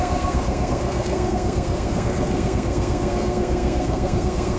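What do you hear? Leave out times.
Small fishing boat's engine running steadily under way, a fast even chugging with a steady hum above it.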